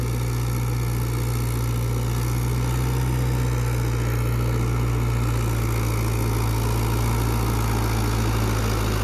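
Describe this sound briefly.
Mahindra 475 DI XP Plus tractor's four-cylinder diesel engine running steadily under load as it pulls a disc implement through the field. Its pitch shifts slightly late on.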